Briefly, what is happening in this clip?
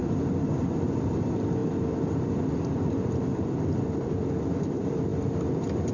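Jet airliner cabin noise in cruise flight: a loud, steady rushing roar with a steady hum riding over it.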